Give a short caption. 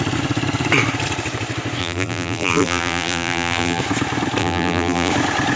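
Motorcycle engine running steadily.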